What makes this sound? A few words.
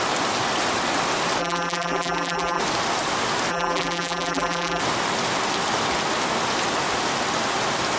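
rain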